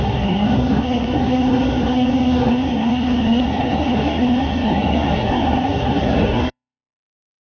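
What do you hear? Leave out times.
Sprint rally car's engine heard from the car, revving up and down hard while driving on snow.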